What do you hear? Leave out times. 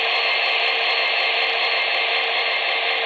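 MTH HO-scale model of a Norfolk Southern SD70ACe diesel locomotive running past, with its motor and onboard diesel engine sounds.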